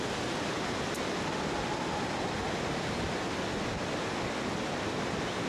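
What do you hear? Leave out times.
Whitewater river rapids rushing steadily, an even, unbroken noise of churning water.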